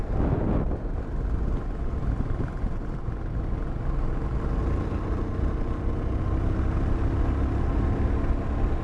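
Yezdi Scrambler's single-cylinder engine running at a steady cruise, heard from the rider's seat along with road and wind noise.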